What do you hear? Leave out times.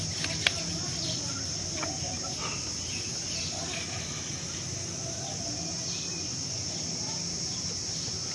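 Outdoor ambience: a steady high-pitched drone of insects.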